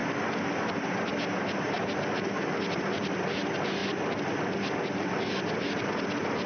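Heidelberg Speedmaster XL 105 sheetfed offset printing press running: a loud, steady mechanical noise with a low hum and faint light clicking on top.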